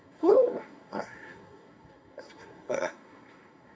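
A woman's short wordless vocal sounds, three brief bursts. The loudest comes about half a second in, with a pitch that bends up and down. There is a small tick between the bursts.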